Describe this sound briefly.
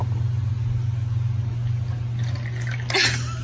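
Electric cat water fountain running: a steady low hum under the trickle of water falling from its spout, while a cat drinks from the stream.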